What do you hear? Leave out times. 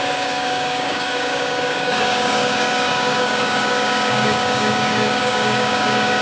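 CNC router spindle running with a steady whine made of several even tones over a hiss.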